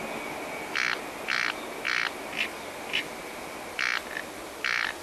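A frog croaking at a garden pond: short rasping calls in runs of two or three about half a second apart, with fainter answering calls between the runs.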